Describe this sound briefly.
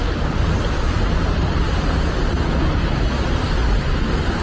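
Steady low wind rumble on the microphone over city traffic noise, picked up while cycling.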